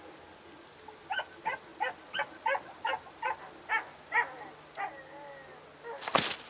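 A dog giving a quick run of about ten short, high yips, about three a second, then a falling whine. A short burst of rustling noise comes near the end.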